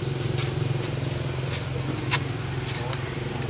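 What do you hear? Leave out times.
Steady low hum like a motor running, with a few sharp clicks scattered through it.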